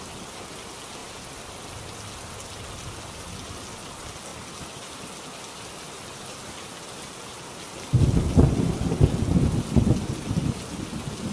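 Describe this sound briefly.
Heavy rain on a tin roof, a steady even hiss.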